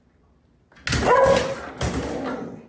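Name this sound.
dog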